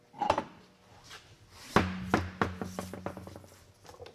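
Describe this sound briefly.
A few thunks and knocks as a Ford F-150's alloy wheel and tire are pulled off the hub and handled.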